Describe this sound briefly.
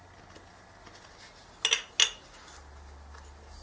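A few short, sharp clicks and light taps of small parts and tools being handled on a workbench.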